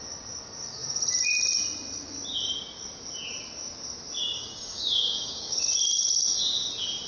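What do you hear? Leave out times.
Outdoor ambience of a steady high insect chirring, likely crickets, with birdsong over it.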